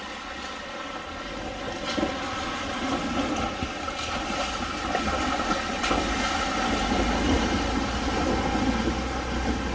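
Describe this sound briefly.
A vehicle's engine running as it drives through a shallow creek, with water splashing, growing steadily louder as it comes closer.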